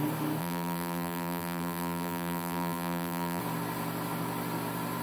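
Pampered Chef Deluxe Cooking Blender motor running fast, blending a frozen drink with ice. Its pitch steps up slightly just after the start as the speed dial is turned up, then holds steady.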